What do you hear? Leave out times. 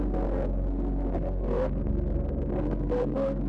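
Jet ski engine running steadily under way, loud and unbroken, with a few brief rushes of water or wind noise.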